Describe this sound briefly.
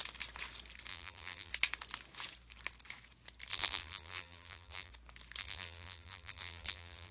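Clear slime packed with soft cubes being squeezed, pressed and stretched by hand, giving a dense, irregular run of sticky crackles, pops and clicks that comes in louder clusters as the hands press down.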